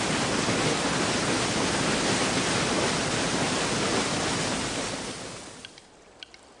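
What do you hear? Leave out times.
River rapids rushing.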